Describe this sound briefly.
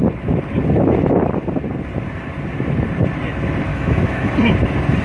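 Speedboat under way: its outboard motor running under a constant, irregular buffeting of wind on the microphone.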